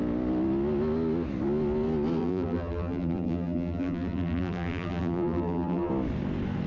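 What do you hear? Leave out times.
A pack of motocross bikes racing round the track, several engines revving up and falling back over each other.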